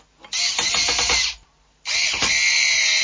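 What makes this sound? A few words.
power screwdriver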